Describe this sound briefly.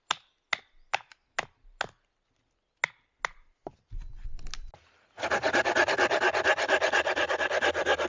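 Wood being sawn by hand for firewood.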